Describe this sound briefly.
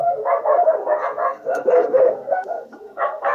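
A dog barking rapidly and without a break.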